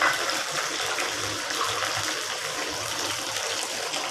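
Sliced onions and green chillies sizzling steadily in hot oil in a clay pot.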